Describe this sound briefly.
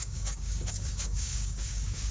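Hands squeezing and stretching fluffy slime mixed with small beads: a dense crackling, crunching rustle full of tiny pops, over a steady low bass.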